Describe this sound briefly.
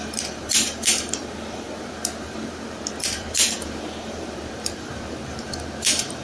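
Hair-cutting scissors snipping through hair.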